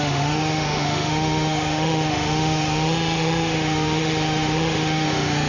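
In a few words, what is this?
hedge trimmer engine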